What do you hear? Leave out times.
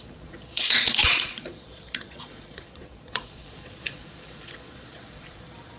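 Small aluminium Sprite can cracked open.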